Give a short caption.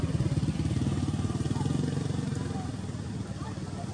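Motor vehicles passing on a road.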